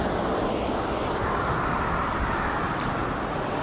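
Steady road traffic noise: a low, even rumble of vehicles on the highway, with no single vehicle standing out.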